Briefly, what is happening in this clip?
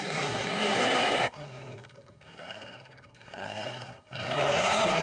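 Animal calls.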